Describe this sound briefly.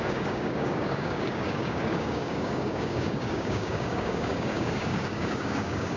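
Budd-built R32 New York City Subway train passing close by, its steel wheels running on the rails in a loud, steady rumble.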